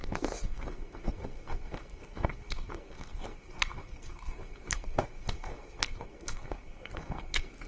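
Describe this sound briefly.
A person chewing mouthfuls of rice and fish curry eaten by hand, with wet smacking and a dense, irregular run of small mouth clicks.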